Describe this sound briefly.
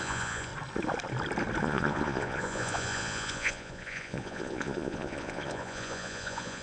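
Scuba breathing through a regulator, heard underwater.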